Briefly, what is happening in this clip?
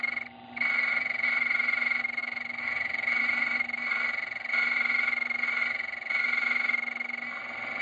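Key-cutting machine running, its cutter grinding a duplicate key from a blank with a steady whine.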